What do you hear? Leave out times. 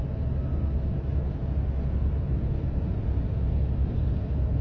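Coach's diesel engine and road noise heard from inside the cab while driving, a steady low rumble.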